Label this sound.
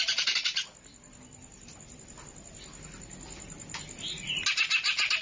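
leafbird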